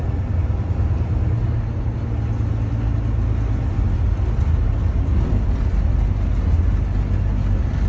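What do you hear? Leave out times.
KSRTC Sarige bus running on the road: a steady, loud low engine and road rumble.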